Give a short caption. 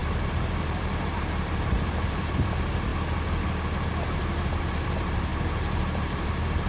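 Steady low hum and rumble of a car driving in city traffic.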